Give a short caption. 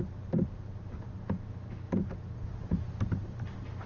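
Computer keyboard keystrokes: about ten irregular, separate taps as code is typed.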